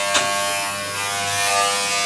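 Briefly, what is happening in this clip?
Corded WAHL Pet-Pro electric pet clipper running with a steady buzz as it shears through a small dog's long coat.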